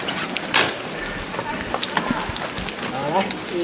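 A single sharp click about three-quarters of a second in, over a quiet background with a few smaller ticks; faint voices talking come in near the end.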